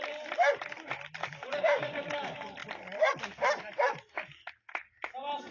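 A dog barking several times amid people's voices, with sharp claps throughout.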